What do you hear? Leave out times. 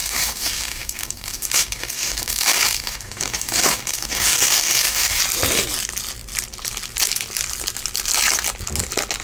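Foil wrappers of Topps Stadium Club baseball card packs being torn open and crinkled in the hands, in uneven stretches of crackling rustle with short pauses between.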